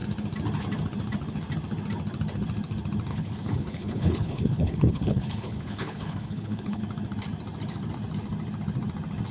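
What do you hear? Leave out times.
Concrete mixer pump's engine running steadily, with irregular knocks and clanks over the hum.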